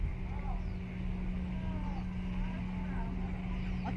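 Outdoor harbour ambience: a steady low engine-like hum over rumbling wind noise on the microphone, with faint distant voices or calls through the middle.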